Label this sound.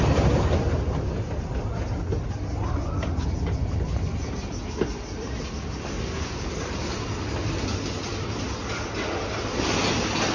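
roller coaster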